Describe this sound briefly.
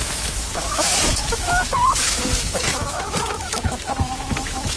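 A flock of hens clucking continually in short, overlapping calls, with a few sharp scrapes and thuds of a garden fork digging into compost.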